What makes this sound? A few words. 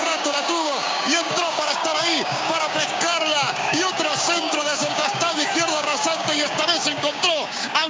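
commentator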